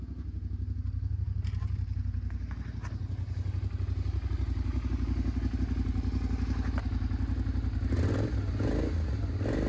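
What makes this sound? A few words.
motorcycle engine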